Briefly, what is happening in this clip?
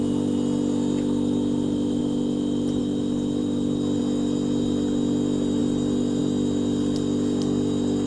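Steady electrical mains hum made of several constant low tones.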